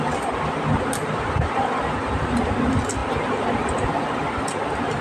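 A small kitchen knife trimming and peeling a kohlrabi held in the hand: a few faint clicks and one soft thump about one and a half seconds in, over a steady hiss.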